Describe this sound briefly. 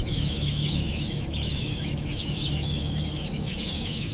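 Budgerigar chicks giving a continuous stream of rapid, high-pitched, raspy begging squeaks while being hand-fed from a syringe.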